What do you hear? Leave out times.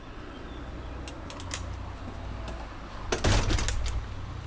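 Low rumble and metallic rattling of a heavy metal door or its mechanism.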